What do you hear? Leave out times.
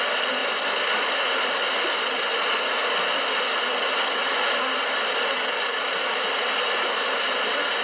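Steady, loud rushing noise with no pitch, beat or distinct events, its level unchanging.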